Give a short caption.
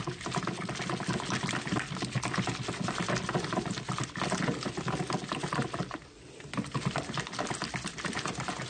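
Whisk beating a runny egg and lemon-juice mixture in a stainless steel bowl: rapid, continuous liquid sloshing strokes.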